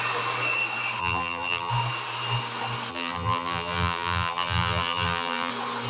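A countertop blender running at full speed cuts off at the start, leaving a steady low hum with a background hiss.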